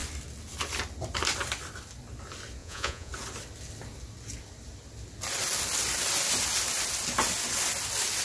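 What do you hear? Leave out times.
Thin plastic bag rustling and crinkling as it is worked off a wooden pendulum wall clock in its cardboard box, in two long spells.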